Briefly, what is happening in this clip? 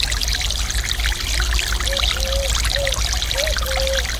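Water pouring steadily over a small weir in a mountain stream: a continuous splashing rush.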